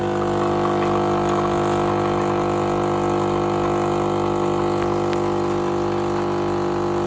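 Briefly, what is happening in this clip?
Philips Saeco Xsmall espresso machine brewing: its water pump hums steadily while coffee runs in two streams into a glass cup.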